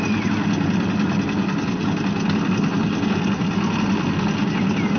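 Engine of a miniature railway shunter running with a steady low hum, with a single sharp click about two and a half seconds in.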